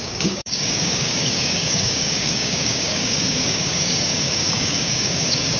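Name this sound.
insects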